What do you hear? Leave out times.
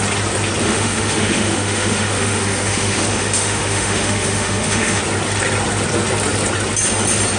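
Water running steadily into a fish tank from its circulation pump, over a steady low pump hum.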